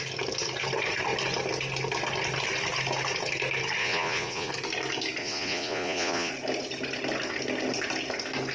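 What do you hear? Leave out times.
Steady running and splashing water, like a tap or inflow pouring into a shallow fish tank, with a low steady hum underneath.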